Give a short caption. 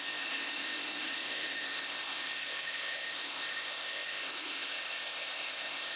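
Handheld electric cold fogger running steadily: a loud rushing blower hiss over a low motor hum as it sprays disinfectant mist.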